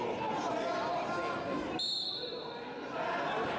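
Referee's whistle blown once, a short high-pitched blast about one and a half seconds in, starting the wrestling bout, over steady crowd chatter in a large hall.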